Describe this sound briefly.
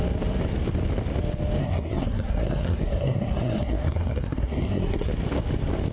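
Acura NSX's mid-mounted V6 with a Comptech exhaust under hard acceleration, heard from inside the cabin over heavy road and wind rumble.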